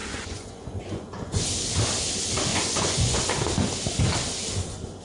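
Eggs frying in a nonstick pan on a gas stove, a steady sizzle, with a few soft knocks of handling under it.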